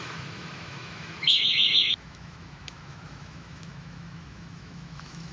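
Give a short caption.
Steady low hum of distant motor traffic.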